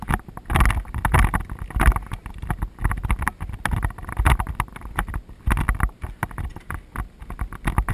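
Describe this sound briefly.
Mountain bike rolling fast over rough dirt singletrack: frequent irregular rattles and knocks from the bike and the camera mount, over wind buffeting the camera's microphone.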